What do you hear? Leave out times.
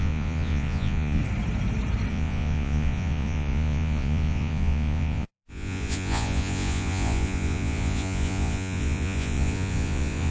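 Steady low rumble with a few faint ticks above it.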